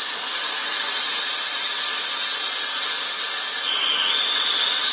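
Handheld gas torch burning with a steady hiss as it heats an aluminium joint to melt a brazing rod. A high whine runs through it and drops in pitch briefly about four seconds in.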